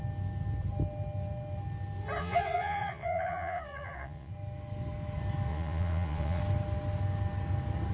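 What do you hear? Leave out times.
A diesel-hauled passenger train passing close by on the main line.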